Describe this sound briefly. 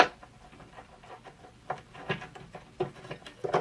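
Light, scattered clicks and rubbing from hands threading the table-lock handle into the threaded hole on a benchtop band saw's tilt trunnion.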